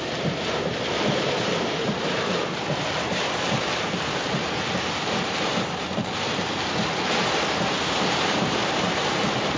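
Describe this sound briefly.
Heavy thunderstorm rain pelting the windshield and roof of a vehicle, heard from inside the cab as a loud, steady, dense patter.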